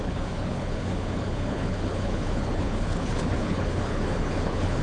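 Truck engine idling with a steady low hum, under an even rushing noise.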